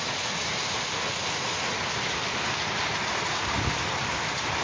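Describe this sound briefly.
Heavy rain mixed with hail pelting the ground.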